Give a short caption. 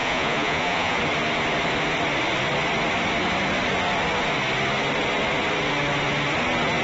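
Camera drone's electric motors and propellers whining loudly and steadily, heard from the drone's own camera.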